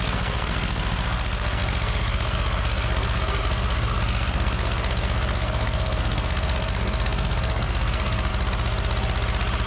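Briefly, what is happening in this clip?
Small two-cylinder diesel tractor engine running steadily under load, pulling a mounted plough through the soil.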